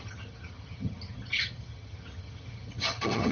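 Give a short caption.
Eating and drinking noises: sips and swallows from a mug.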